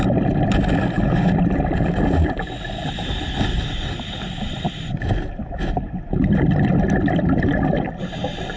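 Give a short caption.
Scuba diver breathing through a regulator underwater.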